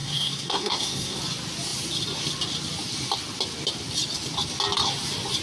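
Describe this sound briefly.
A metal ladle scrapes and knocks irregularly against a large wok as noodles and Manchurian are stir-fried, over a steady sizzle from the hot pan.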